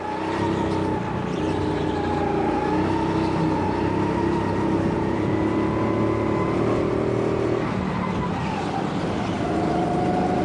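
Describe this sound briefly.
Go-kart engine running hard on track, its pitch rising and falling as the driver lifts for corners and accelerates out.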